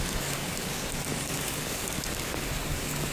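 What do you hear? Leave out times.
Whole skinned rabbit roasting over charcoal embers: a faint steady sizzle with scattered small crackles.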